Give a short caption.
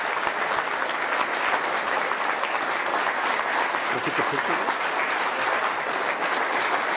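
An audience applauding: many hands clapping steadily, starting suddenly as a thank-you speech ends.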